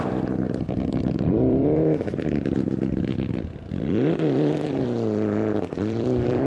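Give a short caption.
Mitsubishi Lancer Evolution rally car's turbocharged four-cylinder engine driven hard through a tight corner and away, its revs rising and falling several times through gear changes.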